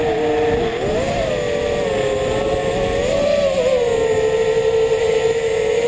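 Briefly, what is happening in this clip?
The brushless motors and propellers of an Eachine Wizard X220 FPV racing quadcopter whine steadily in flight.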